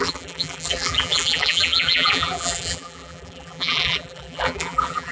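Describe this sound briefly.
Goats bleating.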